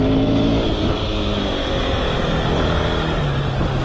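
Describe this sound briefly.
A 190cc motorcycle engine being ridden, its pitch rising and falling several times as the throttle is opened and closed.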